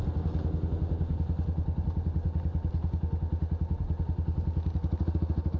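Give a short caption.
Motorcycle engine running as the bike is ridden, a steady low pulsing note heard from the handlebars.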